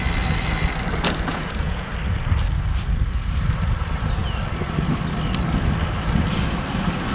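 Steady wind rumble on the camera's microphone and tyre noise from a Canyon Endurace CF SLX road bike rolling along an asphalt street, with a few faint clicks.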